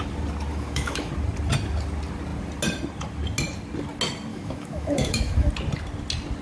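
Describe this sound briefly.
Metal spoons clinking and scraping against ceramic plates and bowls during a meal, in irregular clinks with louder clusters here and there.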